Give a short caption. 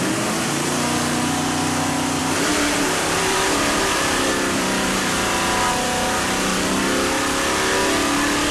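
434 cubic inch small-block Chevy stroker V8 running on an engine dyno. It is blipped a few times.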